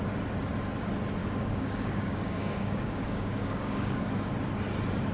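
Steady low hum with hiss. There are no distinct knocks or thuds.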